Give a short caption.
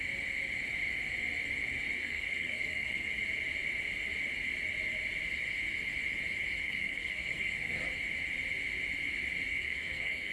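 Night insects, likely crickets, chirring as a steady unbroken chorus.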